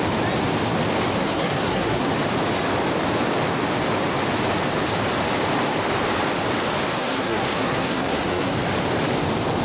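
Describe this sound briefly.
Ocean surf: waves breaking and washing over the rocks and sand in a loud, steady rush.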